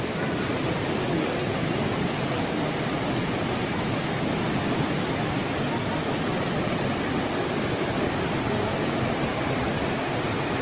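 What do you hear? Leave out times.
Steady rush of falling water: an even, unbroken hiss.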